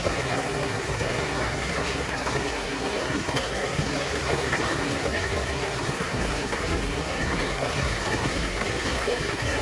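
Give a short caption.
Water rushing and swirling steadily around a whirlpool draining down a central hole, over a low steady hum, with a few short knocks.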